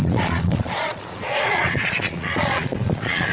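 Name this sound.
crow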